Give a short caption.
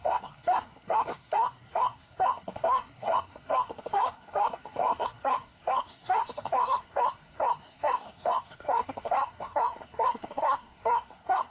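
White-breasted waterhen calls.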